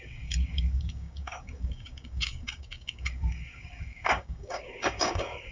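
Small plastic and metal parts of a dismantled fridge starting relay and overload protector being handled and set down on a bench: faint scattered clicks and taps, with a few sharper clicks near the end.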